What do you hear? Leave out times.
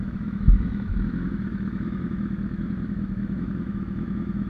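Honda CBR1000RR Fireblade's inline-four engine idling steadily at a standstill.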